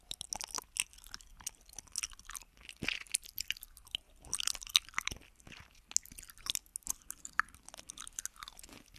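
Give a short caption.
Close-up chewing of gummy jelly candies right at a binaural ear-shaped microphone: wet, sticky mouth sounds with many small irregular clicks and smacks.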